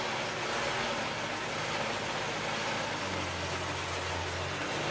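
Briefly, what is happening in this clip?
ZIL-164 dump truck's six-cylinder petrol engine running as the loaded truck drives, its pitch stepping up and down.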